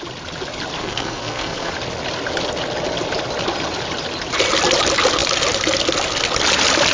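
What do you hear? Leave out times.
Water poured from a watering can running through white plastic pipes and splashing out of their open ends.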